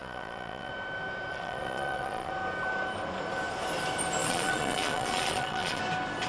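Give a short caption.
Trolleybus approaching and passing close by: a steady whine with two held tones, growing louder.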